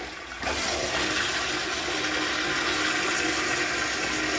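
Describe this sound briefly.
Commercial flushometer toilet with a Toto CT705ELN bowl flushing.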